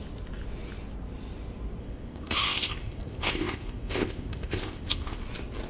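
A person biting into and chewing crunchy Korean fried food (twigim): one loud crunch about two seconds in, then a run of smaller crunches and clicks as it is chewed.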